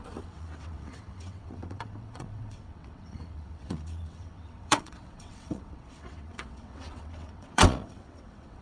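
The bonnet of a 2017 Hyundai i30 being shut: a sharp click a little over halfway through, then a loud slam about three seconds later, over a steady low rumble.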